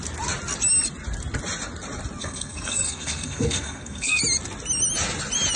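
Rat giving several short, high-pitched squeals as terriers seize it: distress calls of a caught rat.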